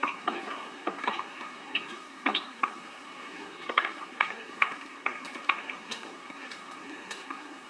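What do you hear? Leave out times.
Tennis balls being hit with racquets and bouncing on a hard court: a string of sharp pops at irregular intervals.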